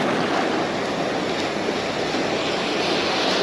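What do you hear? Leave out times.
Ocean surf washing onto a beach: a steady rushing that swells and eases slowly, with wind buffeting the microphone.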